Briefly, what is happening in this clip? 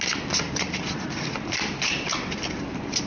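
Cards being handled, drawn and laid down, giving short crisp flicks and taps. There are three quick groups of about three each.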